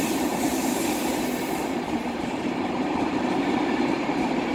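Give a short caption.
Coaches of a departing passenger train rolling past as it pulls out, a steady rumble and clatter of wheels on rails.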